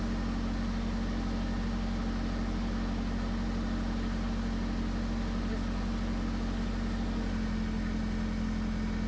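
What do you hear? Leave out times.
Tractor engine idling steadily, an even low hum that barely changes.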